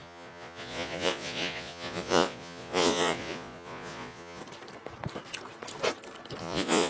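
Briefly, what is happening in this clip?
Close-miked eating of a sheep's head: meat being bitten, torn and chewed.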